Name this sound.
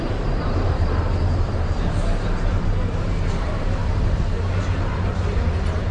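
car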